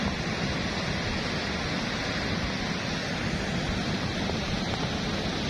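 Volcanic mudflow (lahar) carrying boulders, rushing down a river channel as a steady, loud wash of churning water.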